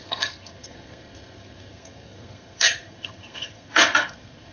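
A small glass bowl clinks twice against steel, two sharp knocks about a second apart, with faint ticks and quiet between them.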